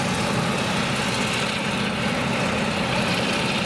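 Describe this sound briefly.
Claas Jaguar 970 forage harvester, with its MAN V8 engine, running under load as it chops sorghum, mixed with the engines of the tractors pulling trailers alongside it: a loud, steady drone of heavy machinery.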